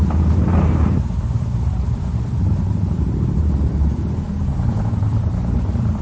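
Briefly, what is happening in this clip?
Motorcycle engine running steadily with a deep sound.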